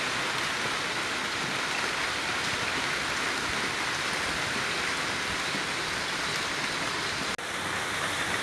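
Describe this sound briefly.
Steady rain falling, an even hiss of drops on surfaces.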